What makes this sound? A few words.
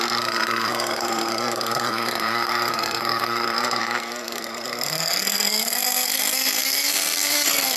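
nitro engine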